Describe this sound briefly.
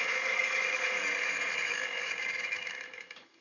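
Tri-ang model diesel shunter running on the track.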